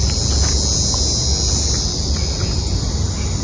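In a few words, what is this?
insects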